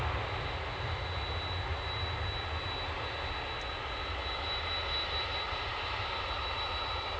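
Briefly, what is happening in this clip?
Jet airliner engines: a steady high whine throughout.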